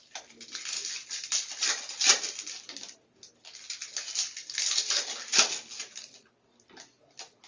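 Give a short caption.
Bowman baseball card packs being torn open by hand: foil wrappers crinkling and ripping.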